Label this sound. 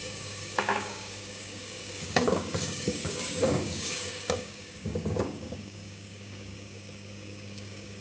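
stirring pot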